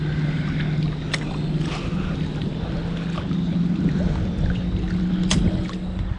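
A steady low engine hum, rising slightly in pitch about four and a half seconds in and stopping just before the end, with a few light clicks over it.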